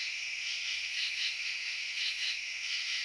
Tanglewood Ln, Cincinnati, OH, USA - Urban Katydids
Midnight orthopteran chorus and neighborhood sounds